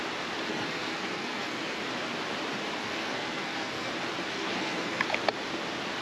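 Creek water rushing over rocks: a steady, even rush, with a few brief clicks about five seconds in.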